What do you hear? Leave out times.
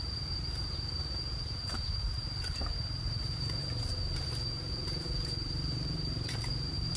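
A steady high-pitched insect trill, with scattered scrapes and knocks from a hoe and a shovel digging into dry, stony soil.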